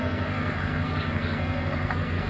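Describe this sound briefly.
A machine running with a steady low hum.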